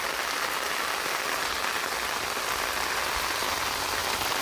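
Heavy rain pouring steadily onto flooded ground and standing water.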